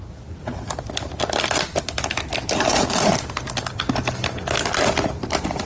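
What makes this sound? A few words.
plastic wrapper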